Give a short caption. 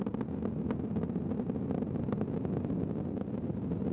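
Space Shuttle Discovery's twin solid rocket boosters and three main engines during ascent, with the main engines throttled back through maximum dynamic pressure.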